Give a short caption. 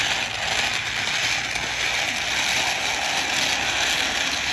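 Plastic toy oil tanker truck pushed by hand over a rough, mossy surface: its plastic wheels and axles give a steady rattling, gear-like whirr as it rolls.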